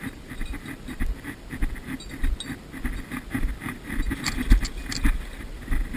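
Footsteps walking on an asphalt road, with clothing and gear rustling close to the microphone, and a few light clinks about four to four and a half seconds in.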